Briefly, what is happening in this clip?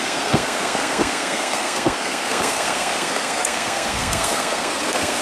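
Steady rushing of river rapids, with a few sharp knocks scattered through it.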